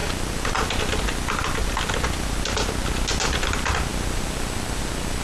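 Computer keyboard keys clicking as a command is typed: an uneven run of keystrokes that stops about four seconds in.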